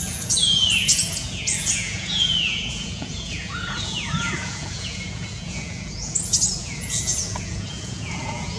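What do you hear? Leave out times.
Baby macaque crying: repeated shrill, high squeals that slide down in pitch, coming in clusters with short gaps.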